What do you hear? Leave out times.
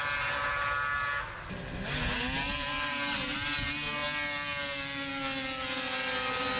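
Racing snowmobile engines running hard, a loud multi-toned engine whine.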